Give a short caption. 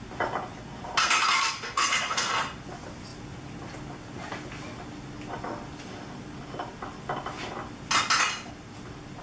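A spatula stirring and scraping cake batter in a mixing bowl, in several short bursts of scraping with light knocks against the bowl.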